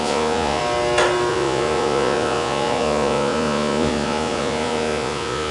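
Vintage Marshall freight elevator travelling in its shaft: the hoist machinery makes a steady hum of several tones, with two short clicks about half a second and a second in.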